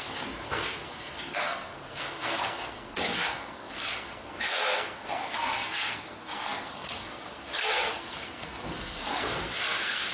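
Steel plastering trowel scraping lime render out of a plastic tub and spreading it on a wall: irregular scraping strokes, with a few sharp knocks.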